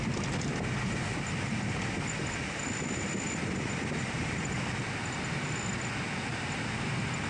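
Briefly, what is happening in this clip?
A car driving at a steady speed, heard from inside its cabin: a continuous rumble of tyres on the road and engine noise, with no distinct events.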